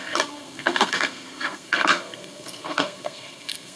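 Handling noise: irregular small clicks and taps of a plastic S-clip and pencils being worked with the fingers while the clip is fixed onto rubber-band loops.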